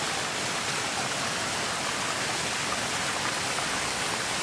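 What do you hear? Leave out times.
Water of a stepped cascade fountain pouring in sheets over its ledges: a steady rushing splash.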